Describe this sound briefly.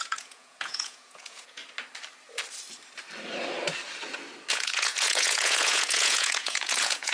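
Kitchen prep sounds: two long stretches of rustling.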